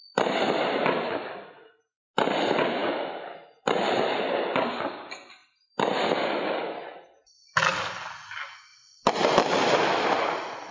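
Consumer fireworks cake (Hot Fireworks Cyber Commando, a 15-shot cake) firing six shots about one and a half to two seconds apart. Each is a sudden bang that trails off over about a second, and the last is a quick double bang.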